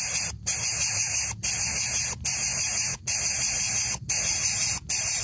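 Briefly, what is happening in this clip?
Coucal nestling hissing at the nest.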